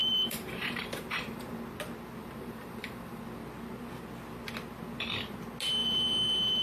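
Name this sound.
piezo buzzer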